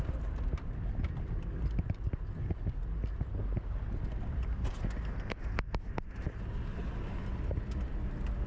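Toyota 4x4 driving over rough desert ground: a steady low engine and road rumble, with frequent knocks and rattles as the vehicle jolts.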